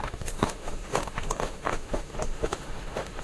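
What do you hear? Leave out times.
Close-miked chewing of spicy stir-fried chicken feet, the cartilage crunching in many quick, irregular crisp clicks.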